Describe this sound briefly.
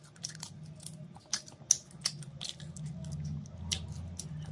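Close-miked mouth sounds of eating prawn curry and rice by hand: wet chewing with many sharp lip-smack clicks.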